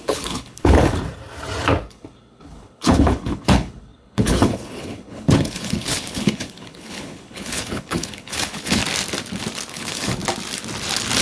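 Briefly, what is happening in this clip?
Clear plastic bag crinkling and rustling as a boxed product is handled and lifted out of its cardboard box.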